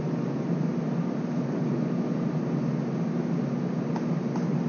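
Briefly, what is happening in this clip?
A steady low mechanical hum, like a fan motor, under faint clicks and scrapes of a spoon in a plastic food container as someone eats.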